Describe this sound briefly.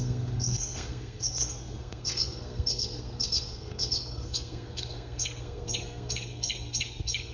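Small birds calling.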